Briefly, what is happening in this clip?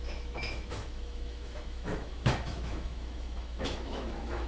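Busy kitchen clatter: a series of sharp knocks and clanks from pans, plates and utensils on metal counters.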